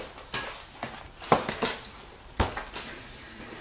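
A few knocks and clatters of kitchen things being handled and set down on a worktop, including a cake on its board being put down; the sharpest come about one and a half seconds in and again a second later.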